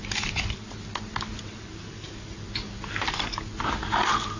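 Shop-floor background: a low steady hum with scattered light clicks and rustles, the loudest click about three and a half seconds in.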